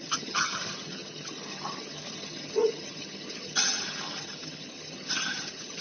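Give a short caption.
Dry evergreen Christmas greenery burning in an open bonfire: a steady hiss and crackle with scattered sharp pops, growing slowly quieter as the blaze dies down.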